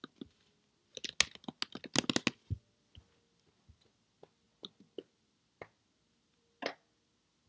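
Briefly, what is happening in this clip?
Computer keyboard typing, faint.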